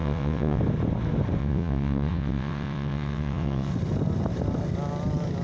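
Motorcycle engine running steadily while riding along a road, a constant hum under road and wind noise.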